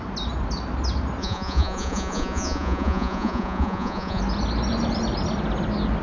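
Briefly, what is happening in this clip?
Small birds chirping in rapid, repeated runs of calls over a low rumble from a Class 66 diesel locomotive approaching at a distance with a container freight train.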